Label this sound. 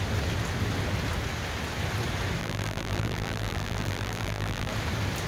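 thunderstorm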